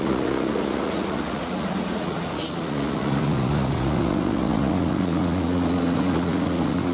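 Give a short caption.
Vehicle engines passing on a wet road.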